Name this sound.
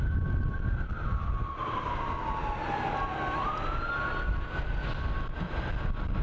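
siren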